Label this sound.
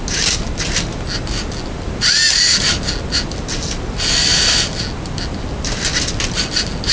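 robot motor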